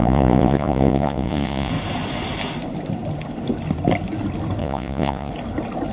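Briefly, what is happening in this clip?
Scuba regulator breathing heard underwater: long bubbling rushes of exhaled air.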